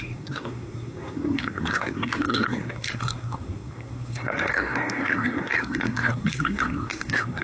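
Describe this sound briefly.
A small pickle being bitten and chewed close to the mic.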